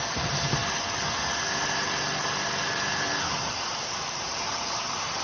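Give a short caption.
Hoover Air Steerable upright vacuum cleaner running steadily, its motor giving a high hissing whine as it sucks up debris.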